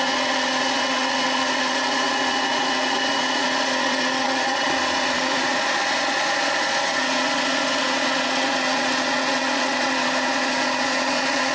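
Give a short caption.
Hot-air popcorn popper's fan motor and heater running, a steady whirring with a constant whine, blowing hot air through the red popcorn kernels as they heat up.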